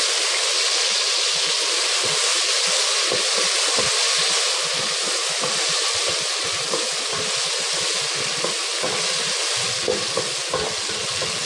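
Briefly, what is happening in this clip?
Chopped onions and ginger-garlic paste frying in hot oil in a pot, sizzling steadily while being stirred.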